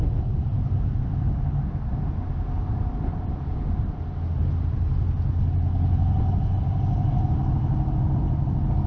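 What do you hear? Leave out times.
Ford Mustang engine running steadily while the car cruises, with road noise underneath.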